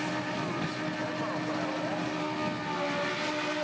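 Drag car doing a burnout: engine held at a steady high rev while the rear tyres spin, the note ending near the end as the car rolls out of the smoke.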